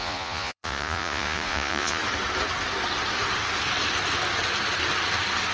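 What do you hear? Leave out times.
Bachmann OO gauge GWR Hall class model locomotive and its coaches running along the track, a steady rumble of wheels on rail that grows louder as the train comes close.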